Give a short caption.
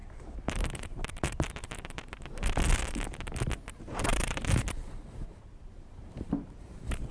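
Irregular crackling and scraping noise on the microphone: a string of short bursts and sharp clicks.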